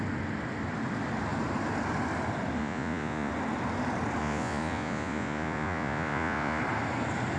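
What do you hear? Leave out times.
Steady traffic noise of a city street.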